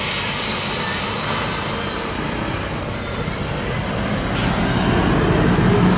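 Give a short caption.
A Mercedes-Benz coach coming round a hairpin bend and passing close.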